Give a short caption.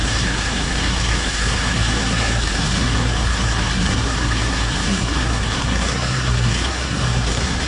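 Denyo GE-550 generator's small Robin engine running under a light-bulb load.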